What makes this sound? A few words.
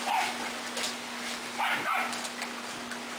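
puppy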